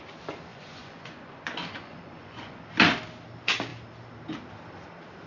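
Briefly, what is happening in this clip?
Scattered knocks, clicks and clunks of a front-mount intercooler being handled and seated into its mounting brackets at the front of the car.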